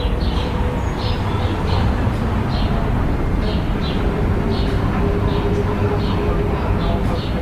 Wroclaw, Old Town district, backyard - downtown backyard
sounds coming from many open windows in the apartment building, people listening to the radio, having dinner, cleaning windows
Wrocław, Poland, May 2012